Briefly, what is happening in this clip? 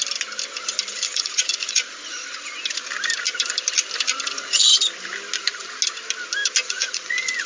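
Irregular metal clinks, taps and scrapes of hand work on a motorcycle's front fork: the fork tube and its fittings being handled at the steering head, with tools knocking against metal.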